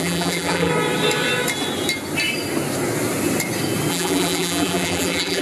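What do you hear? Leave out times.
Metal spatula repeatedly chopping and scraping on a flat iron tawa griddle, mashing boiled eggs with masala, in a steady run of clanks and knocks.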